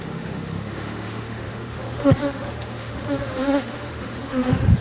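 Honeybees buzzing around an open hive: a steady hum, with single bees flying close by, their pitch wavering up and down. Two brief knocks, one about two seconds in and one near the end.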